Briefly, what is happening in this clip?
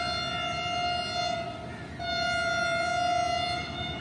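Pakistan Railways HGMU-30 diesel-electric locomotive sounding its single-note horn as it approaches.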